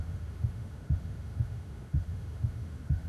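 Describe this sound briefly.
Sound-design heartbeat.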